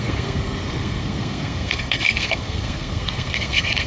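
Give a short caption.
A metal knife and fork scraping and clicking against a wooden bowl while cutting a sausage, in three short spells of taps and scrapes, the last the loudest.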